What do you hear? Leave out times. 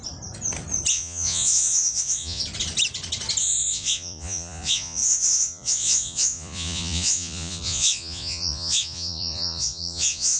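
Crimson sunbird singing: a long, loud run of high, rapid twittering trills, one phrase after another.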